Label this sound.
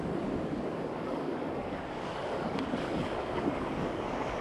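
ocean surf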